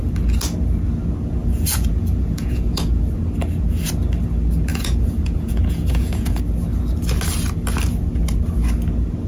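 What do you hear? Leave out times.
Weiss Schwarz trading cards being handled and flipped through one by one: irregular light clicks and snaps of card stock, over a low steady hum.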